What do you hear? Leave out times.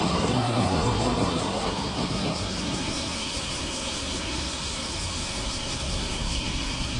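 Car driving along a road, heard from inside the vehicle.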